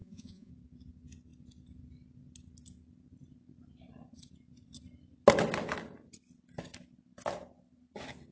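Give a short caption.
Hand handling of a brass body-jet fitting and an L-shaped Allen key: scattered light clicks and taps of metal parts.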